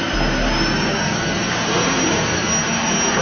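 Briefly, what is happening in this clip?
Tineco Floor One S3 cordless wet-dry floor vacuum running as it sucks up and mops a mess off a tiled floor.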